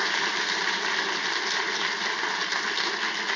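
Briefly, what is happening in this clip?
An audience applauding.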